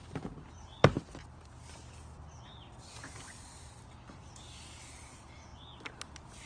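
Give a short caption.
A hiking boot being handled on a plastic workbench: a few sharp knocks as it is set down and moved.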